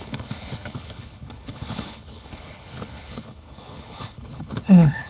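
Cabin air filter being pushed and worked into its plastic housing behind a Nissan Almera's glovebox: light scraping, rustling and small irregular clicks of filter pleats and plastic under the hand. A short voice sound comes about four and a half seconds in.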